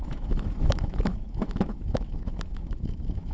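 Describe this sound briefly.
Hardtail mountain bike rattling and clattering over a rough dirt trail, picked up through a camera duct-taped to the handlebars, so every jolt comes through as a dense run of knocks over a steady low rumble of wind and tyres.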